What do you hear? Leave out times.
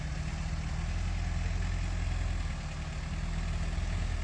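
Off-road 4x4 engine running steadily at low revs while the vehicle is eased slowly up a steep climb.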